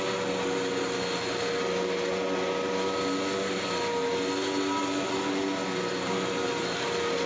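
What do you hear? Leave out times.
Tornado CK14/1 Pro upright commercial vacuum running steadily while sucking up dirt from carpet, with small dips in pitch as it is pushed.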